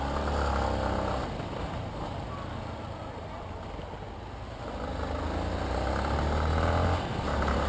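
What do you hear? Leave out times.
Yamaha Lander 250's single-cylinder engine pulling away and accelerating up through the gears, its pitch climbing in steps.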